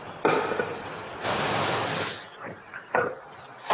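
A sharp knock, then a short rustle and a couple more knocks: a person shifting about and bumping a wooden kitchen counter.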